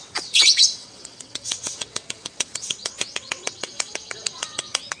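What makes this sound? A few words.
lovebird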